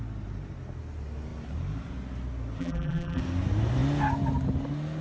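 Mitsubishi Triton pickup's engine heard from inside the cab as it pulls away, the revs climbing twice with a dip between them about two and a half seconds in.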